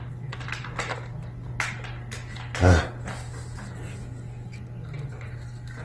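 Scattered light clicks and scrapes of fingers handling a thin metal 2.5-inch drive mounting bracket, over a steady low hum.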